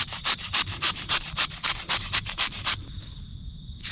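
A spice shaker shaken over turkey strips, sprinkling game seasoning in quick, even strokes about four a second; the shaking stops about three seconds in.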